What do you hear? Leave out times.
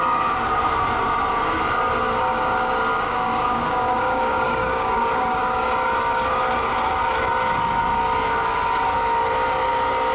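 Cat CP563D smooth-drum vibratory compactor's diesel engine running at high speed with a steady whine.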